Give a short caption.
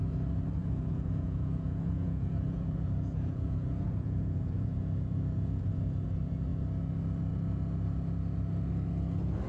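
Off-road race truck's engine running hard at speed.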